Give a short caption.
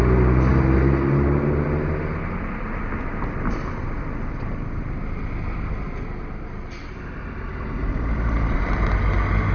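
DAF XF95 truck's diesel engine pulling hard, its note rising in pitch as it accelerates.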